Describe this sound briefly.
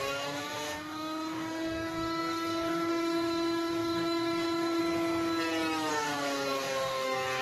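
Benchtop thickness planer running, a steady motor-and-cutterhead whine.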